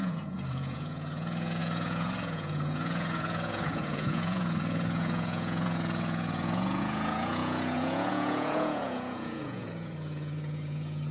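Land Rover Discovery engine pulling the 4x4 up a rough off-road climb, the revs rising and falling as the driver works the throttle, with one longer climb in revs in the second half before it drops back.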